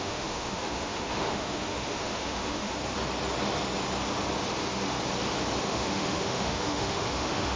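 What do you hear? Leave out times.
Paper-making machine running at its reel end, where the paper web is wound onto a large roll: a steady, even noise from the machine's rollers and drives, with a faint low hum underneath and no change throughout.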